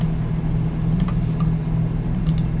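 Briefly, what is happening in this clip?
Scattered light clicks from a computer mouse and keyboard, a few at a time, over a steady low hum.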